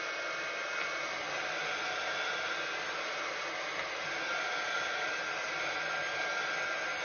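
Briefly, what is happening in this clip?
Handheld craft heat tool (embossing heat gun) blowing steadily, drying freshly applied ink on a craft embellishment, with a faint whine from its fan motor.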